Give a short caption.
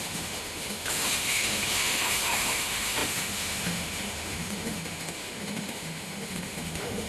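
Blended flat-bean (shim) paste frying in hot mustard oil with sliced onion in a karahi, sizzling as it is stirred with a metal spoon.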